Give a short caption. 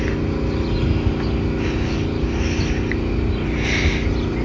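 Outdoor ambience.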